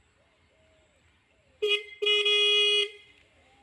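Small electric horn sounding two steady single-pitch blasts, a short toot and then a longer one of almost a second. It still works after being buried in soil for five days.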